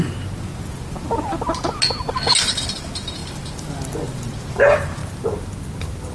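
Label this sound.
chicken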